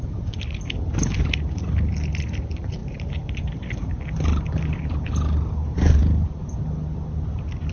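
Chipmunk cracking and chewing black sunflower seeds from a hand: a rapid run of small crisp crunches with a sharper crack about half a second in, over a low rumble.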